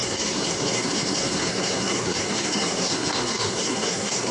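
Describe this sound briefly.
Night insects chirring steadily as a dense, rapid, high-pitched pulsing, over a faint even hiss.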